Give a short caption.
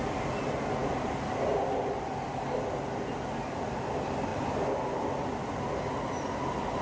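Cabin noise of an SMRT C651 metro train running at steady speed through a tunnel: a continuous rumble of wheels on rail with steady tones over it.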